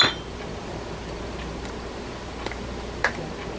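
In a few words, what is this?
screwdriver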